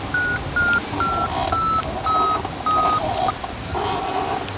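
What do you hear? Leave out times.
Hang glider variometer beeping in quick short pulses, its pitch rising and falling as the climb rate changes, in several runs with short pauses between: the sign of climbing in a weak, patchy thermal. A steady rush of air runs underneath.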